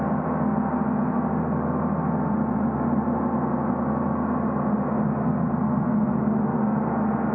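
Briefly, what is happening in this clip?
Large portable gong played continuously, ringing as a steady, dense wash of many overlapping tones with a strong low hum and no single strikes standing out.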